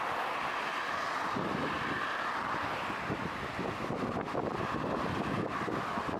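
Steady road-traffic noise from cars passing on a busy avenue. From about one and a half seconds in, wind buffets the microphone of the moving bicycle in uneven gusts.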